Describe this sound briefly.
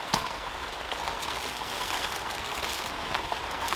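Steady heavy rain falling on a camping shelter's fabric roof, heard from inside. A few brief rustles of paper are heard.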